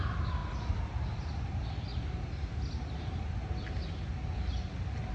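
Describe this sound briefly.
Birds chirping, short high calls repeating over and over.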